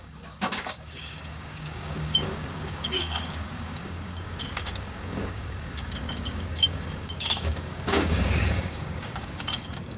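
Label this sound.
metal clinking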